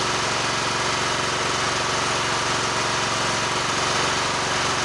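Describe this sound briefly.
John Deere LT150 lawn tractor's Kohler engine running steadily, just back together after a cylinder head gasket job.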